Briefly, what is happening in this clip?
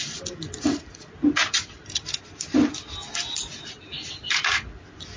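Plastic Lego plates and bricks being handled and pressed together: scattered clicks and knocks, with a few short bursts of plastic clatter.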